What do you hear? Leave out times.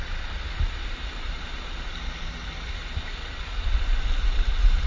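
A steady rush of spillway water under a low rumble of wind on the microphone.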